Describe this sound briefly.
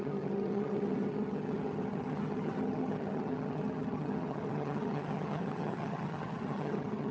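Ferrari 458 Italia's V8 engine cruising at a steady highway speed, heard from inside the cabin over tyre and road noise. The engine gives an even drone whose pitch drifts slightly up and down.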